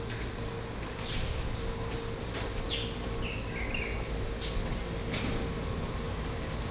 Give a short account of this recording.
Walking in a small alley, Traffic Sound, Bird calls, Hot weather, Air conditioning, sound